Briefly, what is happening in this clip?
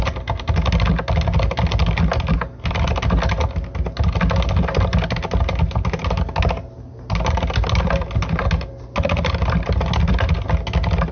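Fast typing on a Deck Francium mechanical keyboard fitted with silent red (dampened linear) switches, PBT keycaps and lubed stabilizers.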